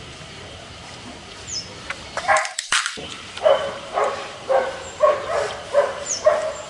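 A dog barking repeatedly, about two barks a second, after a single sharp crack about three seconds in. A bird chirps briefly.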